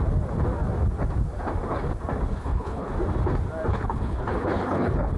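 Passenger train car rolling along the track: a steady rumble with irregular clatter and knocks from the wheels and car, and wind buffeting the camcorder microphone.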